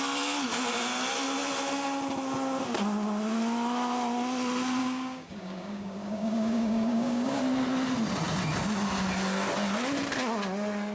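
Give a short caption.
S2000 rally cars, among them Škoda Fabia S2000s with their high-revving 2.0-litre naturally aspirated four-cylinder engines, passing at full attack one after another. The engine note climbs and drops sharply again and again with gear changes and lifts into corners, and the sound breaks off abruptly at each cut to the next car.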